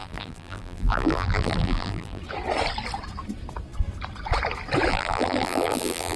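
A hooked tarpon splashing and thrashing at the water's surface beside the boat: a short burst about a second in, then a longer, louder stretch of splashing from about four and a half seconds in.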